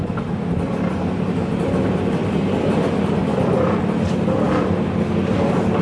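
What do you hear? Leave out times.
Kawasaki inline-four engine of a Segale Kawasaki classic superbike running steadily at idle.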